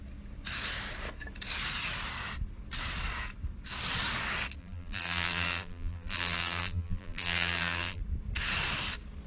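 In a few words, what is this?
trowel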